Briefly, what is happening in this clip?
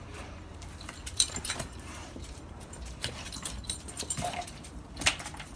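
A Vizsla moving about and nosing at something on brick paving: scattered light clicks and clinks from its claws and metal collar tag.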